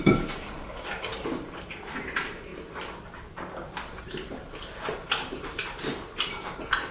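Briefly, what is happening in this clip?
Eating sounds at a table: irregular light clinks and taps of ceramic bowls and plates, with occasional slurps of soup sipped from a bowl.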